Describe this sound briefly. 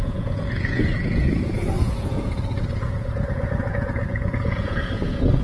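Motorcycle engines running steadily, a continuous low rumble with a faint steady hum, with a couple of small knocks.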